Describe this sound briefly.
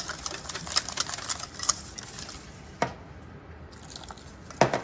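Wire balloon whisk beating a thin tempura batter in a stainless steel bowl: quick clicking and scraping of the wires against the metal, with a few louder knocks.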